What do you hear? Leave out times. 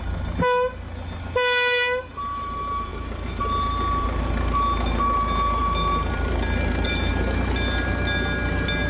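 Plymouth gasoline switcher locomotive running as it pulls a caboose, with four horn blasts.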